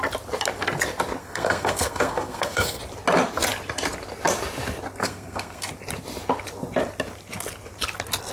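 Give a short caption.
Several people eating: chopsticks and spoons clicking against plates and bowls in many short, irregular taps, mixed with chewing.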